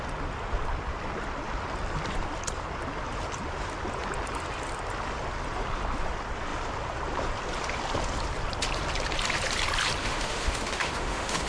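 Creek water running over riffles, with a flurry of small splashes and ticks about eight and a half to ten and a half seconds in.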